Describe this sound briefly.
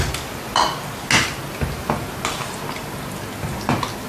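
A spoon knocking and scraping against a saucepan as a thick tomato sauce is stirred: a run of irregular sharp taps, a few of them louder.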